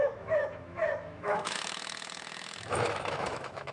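A dog barking, about four short barks in quick succession. It is followed by a loud, harsh mechanical noise lasting about a second, then a shorter burst.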